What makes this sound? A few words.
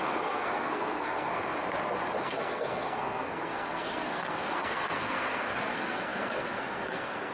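streetcar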